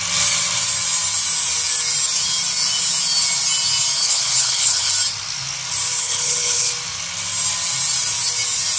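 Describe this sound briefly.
An abrasive power tool grinding metal in long runs, with a few short breaks where it stops and starts again.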